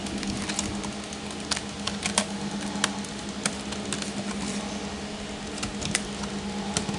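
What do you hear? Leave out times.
Scattered light clicks and taps of plastic laptop casing being handled and pried apart, over a steady low hum.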